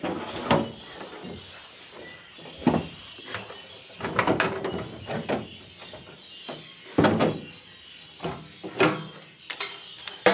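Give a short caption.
Irregular metallic clicks, knocks and scrapes of hands handling small fittings on a Series 1 Land Rover and taking off the fuel filler cap of the under-seat tank.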